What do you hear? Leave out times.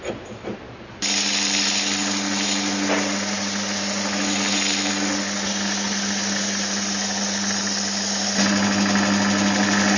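Abrasive blasting in a blast cabinet.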